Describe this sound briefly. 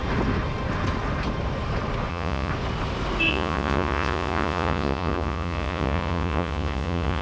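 Car driving through city traffic: steady road and engine noise with the rumble of surrounding vehicles.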